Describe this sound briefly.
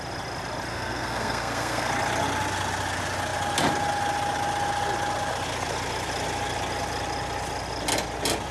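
Semi tractor's diesel engine idling steadily, with several short, sharp hisses of air from the truck's air system.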